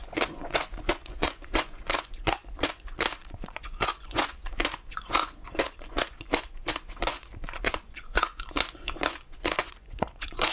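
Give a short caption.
Close-miked chewing of frozen passion fruit pulp: a dense run of crunching and crackling from the seeds.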